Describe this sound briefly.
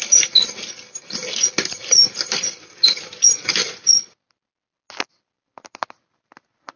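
Hand brace turning an auger bit through wood.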